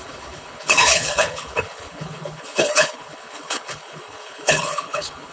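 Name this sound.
spoon and pan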